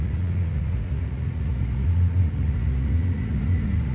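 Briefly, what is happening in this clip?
Pilawa passenger lift car travelling upward: a steady low hum from the lift drive with an even running hiss.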